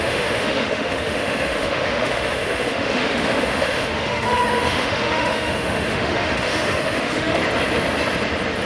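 Intermodal freight train of trailers on flatcars rolling steadily across a bridge: a continuous rumble of steel wheels on rail.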